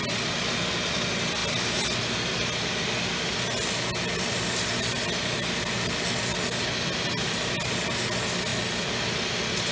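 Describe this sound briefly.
A shoe-repair finishing machine runs steadily, with a rasping hiss that comes and goes several times as work is pressed against its sanding wheel.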